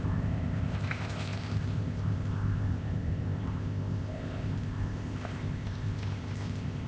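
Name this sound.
sea waves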